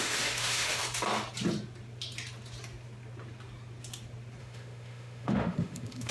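Cooking utensil working in a frying pan of tofu: a noisy scrape about a second long near the start, then a few sharp knocks and clatters, the loudest about five seconds in, over a steady low hum.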